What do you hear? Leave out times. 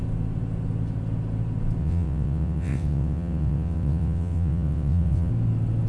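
Volvo FH truck's diesel engine running with a steady low drone on a long mountain descent, heard from inside the cab.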